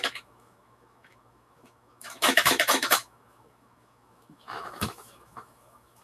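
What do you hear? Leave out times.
Paintbrush being rinsed in a water jar.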